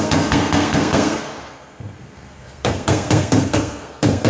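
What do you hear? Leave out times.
Body hammer tapping on a car door's sheet-metal skin.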